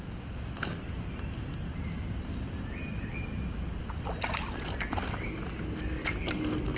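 Hooked rainbow trout splashing at the lake surface as it is played on a fly rod, in short bursts about four seconds in and again near the end, over a low steady outdoor background.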